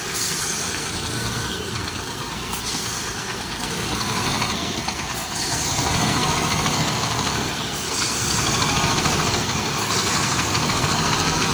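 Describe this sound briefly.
Diesel engine of a MAN dump truck running at idle, steady throughout.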